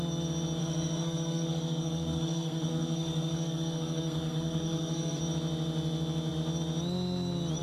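Quadcopter's electric motors and propellers whining steadily, recorded close up by its own onboard camera as a stack of steady tones. Near the end the pitch wavers up and down for about a second.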